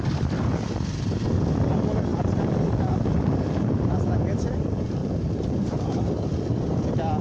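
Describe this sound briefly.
Wind rushing over the phone's microphone on a moving motorcycle, with the motorcycle's engine running underneath as it rides along a rough road.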